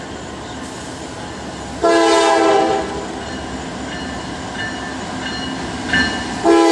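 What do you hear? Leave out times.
A Norfolk Southern diesel locomotive's air horn sounds three blasts as the train approaches.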